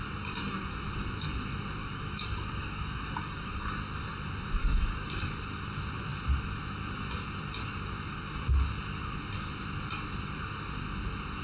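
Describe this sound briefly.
Computer mouse clicking now and then, about a dozen short clicks, some in quick pairs, over a faint steady hiss.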